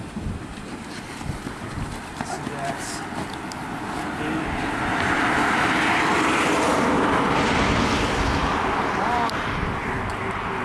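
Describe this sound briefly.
A road vehicle passing by.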